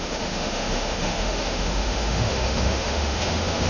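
Room tone with no speech: a steady hiss with a low rumble that swells a little in the middle.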